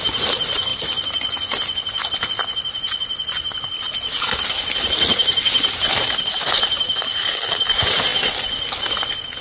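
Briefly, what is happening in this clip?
Small knife scraping soil off the stem of a freshly dug, unopened Amanita (ra-ngok) mushroom: a run of soft, uneven scrapes and a few sharper clicks. A steady high-pitched drone runs underneath.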